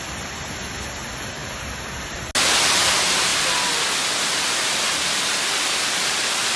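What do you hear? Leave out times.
Steady roar of a heavy hail and rain downpour.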